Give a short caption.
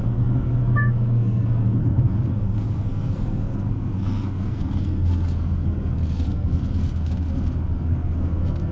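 Cabin sound of a Chery Tiggo 8 Pro Max SUV on the move: a steady engine hum with tyre and road noise.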